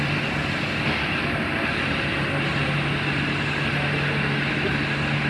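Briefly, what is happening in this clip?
Heritage passenger train at a station platform: a steady low hum over an even rushing rumble.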